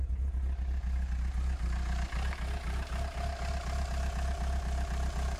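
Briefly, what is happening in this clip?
Mitsubishi Lancer Evolution VIII's stroked 2.3-litre 4G63 turbo four-cylinder, running on E85, idling steadily at its cold-start idle without hunting. It is heard first from inside the cabin.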